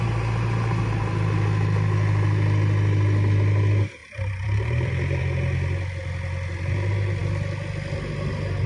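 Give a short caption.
JCB backhoe loader's diesel engine running as it digs, its pitch and loudness rising and falling with the work.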